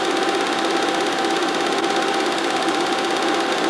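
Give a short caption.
Steady mechanical whirr with a fixed hum that does not change across the picture's cuts: the running noise of a film projector playing back the silent race footage.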